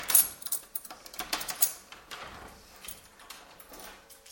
corridors, mladinska - electric meter, extremely loud lately
28 December 2014, 00:15